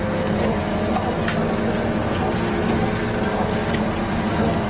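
Fishing boat's engine running steadily, with a few light clicks over it.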